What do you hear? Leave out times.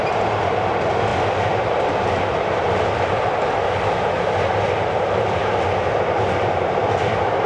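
Long intermodal freight train of container wagons rolling past over a steel arch bridge: a steady rolling noise of the wagons' wheels on the rails.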